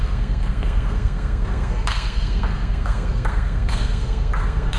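Table tennis ball clicking off paddles and the table, a hit about every half second from about two seconds in, over a steady low rumble.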